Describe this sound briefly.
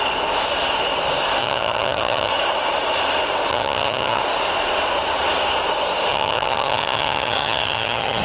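Loaded log wagons rumble past on the rails with a steady high squeal.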